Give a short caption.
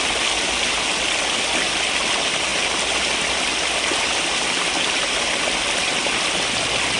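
Small cascade of water pouring in a thin sheet over a mossy stone ledge and splashing onto a stone slab below: a steady, unbroken rush of falling water.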